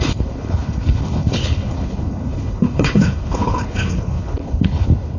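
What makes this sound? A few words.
bird bath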